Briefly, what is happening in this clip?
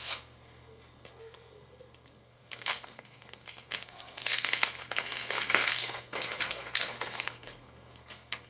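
Foil sticker packet being torn open and its wrapper crinkled. The crackling comes in short bursts.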